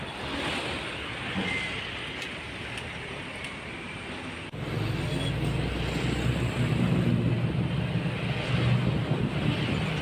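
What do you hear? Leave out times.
Heavy diesel trucks and road traffic passing.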